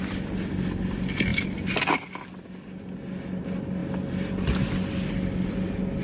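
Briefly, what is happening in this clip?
Steady low hum of a car idling, heard from inside the cabin.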